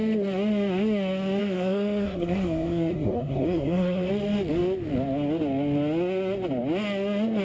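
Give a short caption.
Motocross bike engine heard close up from the rider, revving up and dropping again and again as it accelerates down the straights, shifts and slows into corners on a dirt track.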